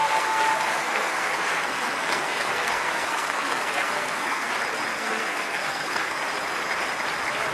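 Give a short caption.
Large concert-hall audience applauding steadily, a dense, even clapping that holds at a constant level.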